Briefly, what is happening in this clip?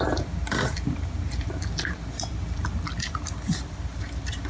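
Corgi licking and chewing at a stainless steel bowl.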